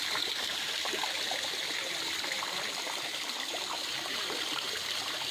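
Running water, a steady rushing and trickling.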